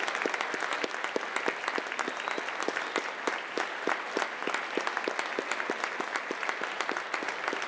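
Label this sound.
applause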